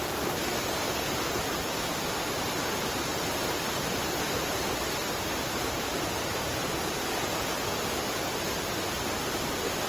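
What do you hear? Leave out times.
Flood-swollen river after torrential rain, muddy water rushing and churning into white water over a drop in its concrete-lined channel. The sound is a steady, unbroken rush of water.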